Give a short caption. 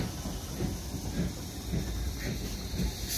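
JNR Class D51 steam locomotive and its 35-series passenger coaches rolling slowly past, the wheels clicking over the rail joints.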